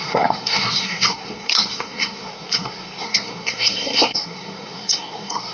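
Close-miked eating by hand: fingers mixing rice and fish curry on a metal plate, and chewing with wet mouth clicks and lip smacks, irregular and sharp.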